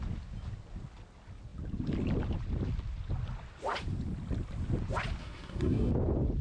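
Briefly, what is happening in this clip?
Wind rumbling on the microphone in strong gusts.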